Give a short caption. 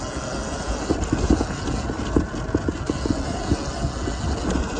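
Surron Ultra Bee electric dirt bike being ridden over a dirt trail: steady rumbling ride noise with repeated knocks and thumps from bumps.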